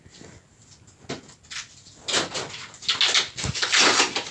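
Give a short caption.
Paper rustling and tearing as an envelope is torn open and a greeting card pulled out and handled.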